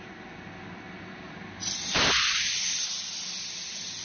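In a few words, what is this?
air blow gun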